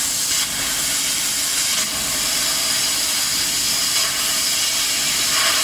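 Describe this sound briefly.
A CO2 laser engraving machine cutting 3 mm plywood gives off a steady hiss, which fits the air assist blowing through the cutting head, over a low steady hum.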